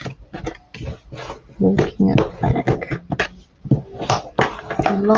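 Cardstock being handled and folded by hand on a cutting mat: a run of sharp paper taps, flicks and rustles as the card's edges are lined up for the fold. A voice speaks briefly near the end.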